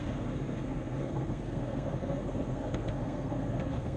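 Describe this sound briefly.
HO scale model train running along the track under the camera: a steady motor hum and wheel rumble, with occasional short clicks.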